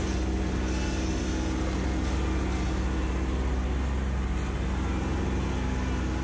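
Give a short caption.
Kubota compact tractors' diesel engines running steadily under loader work.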